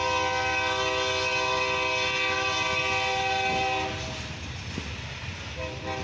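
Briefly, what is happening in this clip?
GE AC4400CW freight locomotive's air horn sounding two long blasts, several notes held at once in a chord.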